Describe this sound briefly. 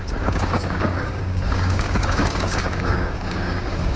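Downhill mountain bike being ridden fast: a steady rush of wind and tyre noise with frequent knocks and rattles from the bike over rough ground.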